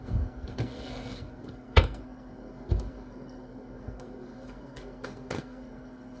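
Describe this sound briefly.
Tarot cards being handled and laid out: a run of light irregular taps and snaps of cards on a table.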